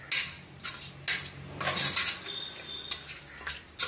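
Raw chicken pieces being mixed with spice paste inside an aluminium pressure cooker, scraping and knocking against the pot's metal sides, with about five sharp clinks.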